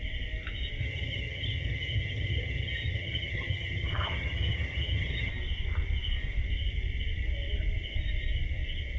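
Crickets chirping in a steady night chorus, with a low rumble underneath.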